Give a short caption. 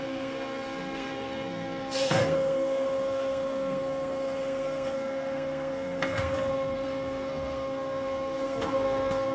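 Pines NC-2 CNC tube bender's hydraulic power unit humming steadily.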